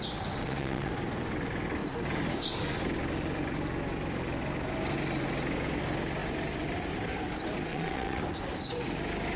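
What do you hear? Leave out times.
Go-kart engine running under throttle, heard from on board the kart, its pitch rising and falling as it is driven through a run of corners.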